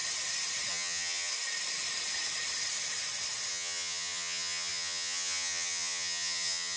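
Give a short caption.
Large vertical band saw running and cutting through a wooden slab: a steady high hiss of blade and wood, with a faint high whine, unbroken throughout.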